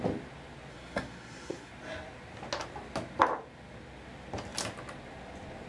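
Objects being handled and set down in a small bathroom: a run of short knocks and clatters, the loudest about three seconds in.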